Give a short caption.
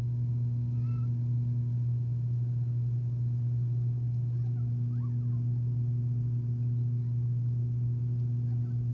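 Turboprop airliner's engine and propeller heard from a window seat beside the nacelle while the plane climbs after takeoff: a loud, steady low drone with no change in pitch.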